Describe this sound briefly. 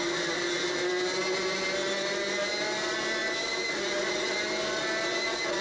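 Superkart's two-stroke engine running at racing speed, heard onboard.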